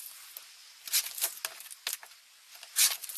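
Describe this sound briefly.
Paper being handled on a paper trimmer: a sheet rustling and sliding into place.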